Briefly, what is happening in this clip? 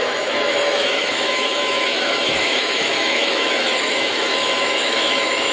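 Vacuum cleaner running with a steady whine.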